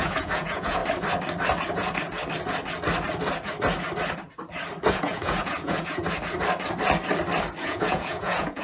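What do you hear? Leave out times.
Steel card scraper drawn in quick strokes across the top edge of a dovetailed wooden box, shaving the wood.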